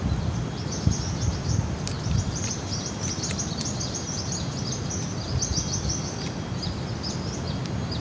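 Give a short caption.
Rural outdoor ambience: many small birds and insects chirping continuously in short high calls, with a faint steady high tone, over a low steady rumble.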